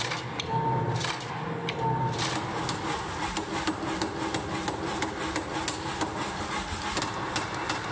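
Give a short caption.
Power hammer pounding red-hot steel between its dies: a fast, continuous run of metallic blows.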